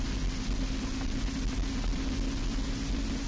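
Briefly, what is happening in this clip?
Racing kart engine running flat out, heard from an onboard camera under heavy wind rush.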